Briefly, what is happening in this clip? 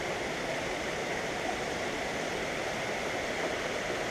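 Steady rush of water spilling over a concrete dam spillway into the pond.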